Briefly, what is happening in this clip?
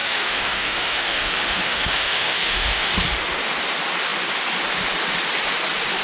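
Rushing water.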